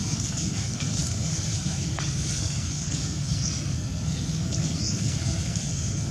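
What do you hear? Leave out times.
Steady low motor drone, like a vehicle engine running, with a constant high buzz above it and a few short chirps.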